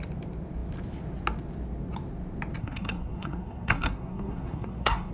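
Scattered light clicks and taps of shotgun parts being handled while the bolt pin of an Eternal Attacker FX-3 shotgun is pushed into place. The sharpest click comes about five seconds in.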